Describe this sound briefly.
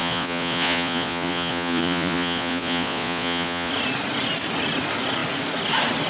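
Insect chorus.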